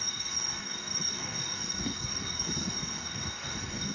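Japanese railway level-crossing warning bell ringing with several high tones, while a low rumble builds underneath from about two seconds in as a train approaches.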